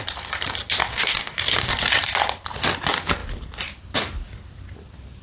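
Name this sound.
foil wrapper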